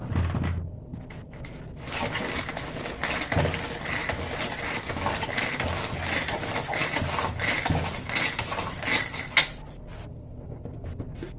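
Tupperware Extra Chef hand-operated mixer beating brownie batter (melted chocolate, butter, eggs and sugar): a rattling plastic whir with a pulse about twice a second, starting about two seconds in after a few knocks of handling and stopping near the end with a sharp click.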